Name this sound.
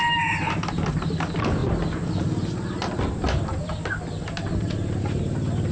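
rooster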